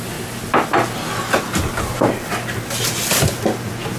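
About seven light knocks and clicks, spaced irregularly, of kitchen things being handled: dishes, utensils or cupboards, over a faint steady hum.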